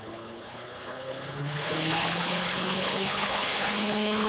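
The ETS drift ute's engine under load on a chassis dyno during a power run, revving steadily upward in one long climb. It grows louder about two seconds in.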